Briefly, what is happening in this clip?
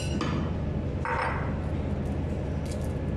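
Scattered clicks and knocks of a knife and a red onion being handled on a cutting board, with skins dropped into a ceramic bowl.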